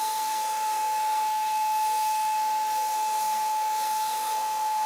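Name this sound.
vacuum cleaner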